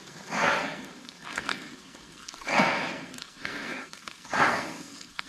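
A person breathing audibly through the nose in short sniffs and puffs, five or six of them, about one a second.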